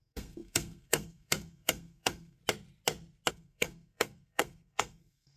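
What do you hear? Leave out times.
Hammer striking repeatedly, driving nails into a wooden railing post and rail.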